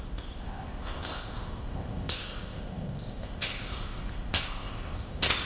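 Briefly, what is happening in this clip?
Close-up eating sounds: soft chewing.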